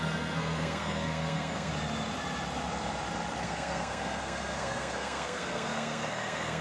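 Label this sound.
diesel train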